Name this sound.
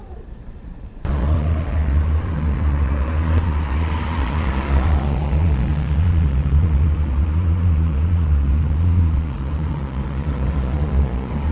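outdoor rumble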